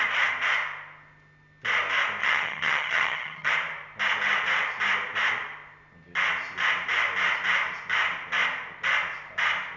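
MNG-300 Skeller+ mobile noise generator putting out loud masking noise: a hiss chopped into rapid pulses, about four to five a second, in runs of one to two seconds with brief breaks.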